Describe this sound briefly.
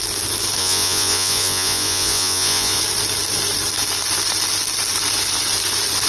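Mushrooms frying in hot rapeseed oil in a pan: a steady sizzle as torn oyster mushrooms are dropped in by hand.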